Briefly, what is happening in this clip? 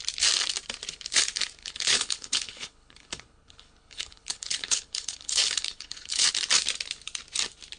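Cellophane wrappers of Bowman baseball card value packs crinkling and tearing as they are ripped open and handled, in irregular bursts.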